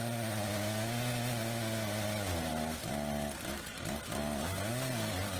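Two-stroke Stihl chainsaw power heads, a 066 and an 088, driving the chain of a double-ended Alaskan mill at high revs as the bar travels along an existing cut in an oak log. The engine note holds steady, then dips and wavers about two and a half seconds in before steadying again near the end.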